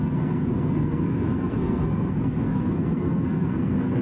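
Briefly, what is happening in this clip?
Boeing 737-800 cabin during taxi: a steady drone of engines and air conditioning.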